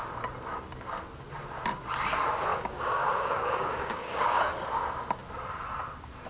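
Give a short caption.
HSP 94123 electric RC rally car with a brushless motor driving on a concrete driveway: tyres and drivetrain give a rasping noise that swells and fades several times as it speeds up and slows.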